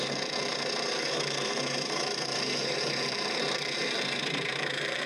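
Craftsman bandsaw, converted for metal by slowing the blade through a gear reduction box, cutting 1/8-inch mild steel under light feed pressure: the blade runs steadily through the steel.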